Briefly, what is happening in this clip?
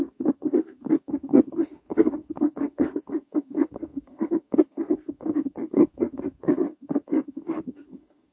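Steel nib of a Parker Jotter fountain pen scratching across paper in quick short strokes, writing Korean characters by hand.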